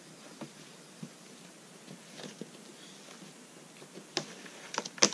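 Camping gear being handled on a kayak: scattered soft knocks and rustles, with a few sharper clicks and knocks in the last second and a half.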